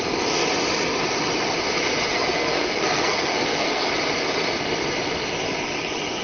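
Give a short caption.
Handheld gas torch burning with a steady hiss, heating an old soldered copper-to-brass joint to melt the solder and take it apart.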